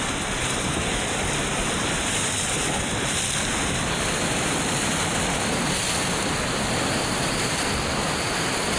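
Fast whitewater of a river running at spring high water, rushing and splashing steadily around an overturned inflatable raft.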